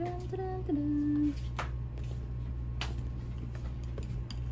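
A woman hums a few short notes, then two sharp clicks as the bag's sling strap is handled and fitted, over a steady low electrical hum.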